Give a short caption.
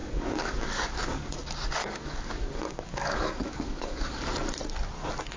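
Shaved ice dusted with matcha powder being bitten and crunched in the mouth, a dense run of irregular sharp crackles, with a metal spoon now and then scraping and scooping in the glass bowl.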